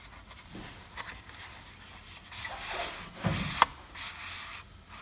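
Paperboard drawer-style eyelash box being handled and slid open: faint rubbing of card against card, then a soft knock about three and a half seconds in, followed at once by a sharp click.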